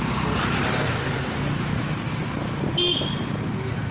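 Motorcycle engine running steadily under way, with road and traffic noise, and one short high-pitched horn beep about three seconds in.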